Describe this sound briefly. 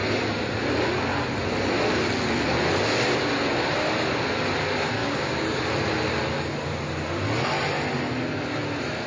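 A pack of limited late model dirt-track race cars at full throttle, their V8 engines revving up and down as they pass.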